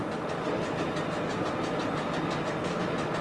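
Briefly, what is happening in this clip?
South Australian Railways Bluebird diesel railcar running along the track, heard from on board: a steady rumble of wheels on rails and engine.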